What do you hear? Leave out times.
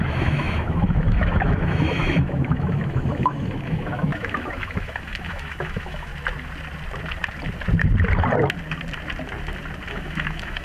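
A scuba diver breathing through a regulator, heard underwater: long stretches of low bubbling rumble from exhaled air.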